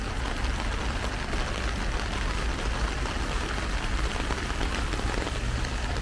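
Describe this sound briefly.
Heavy rain falling steadily on an umbrella overhead, a dense, even hiss of countless drops.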